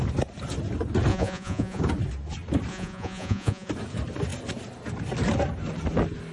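Loud, jumbled rustling, rubbing and knocks from a phone being jostled against clothing.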